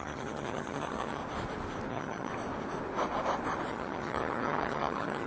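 Pencil scratching across sketchbook paper in continuous drawing strokes, a steady scratchy hiss with a few louder strokes a little past halfway.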